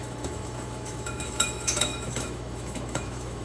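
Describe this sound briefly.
Wire whisk stirring dry powdered sugar and lemon zest in a glass mixing bowl, its wires clinking lightly and irregularly against the glass a few times.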